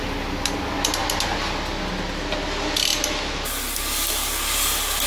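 An 8 mm wrench loosening the bolts on a KTM Duke 390's clutch cover: scattered short metallic clicks.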